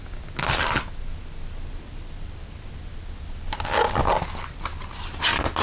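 Paper rustling as the pages of a hardcover picture book are handled and turned. There is a short rustle about half a second in, then a longer run of rustling from about four seconds on.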